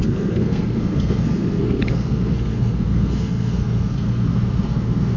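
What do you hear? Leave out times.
Steady low rumble of an Amtrak Cascades passenger train running at speed, heard from inside the car: wheels rolling on the rails and the car's running noise, with a few faint clicks late on.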